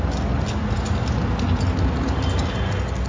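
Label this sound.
wristwatch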